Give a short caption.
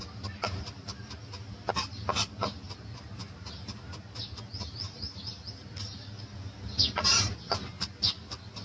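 Cleaver chopping garlic on a thick round wooden chopping block.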